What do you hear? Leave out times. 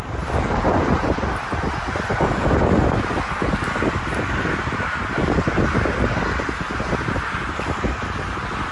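Footsteps of someone moving fast on foot over grass and an old cracked road, with wind buffeting the handheld microphone.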